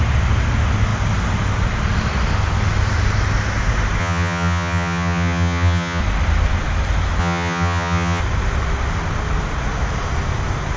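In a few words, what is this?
traffic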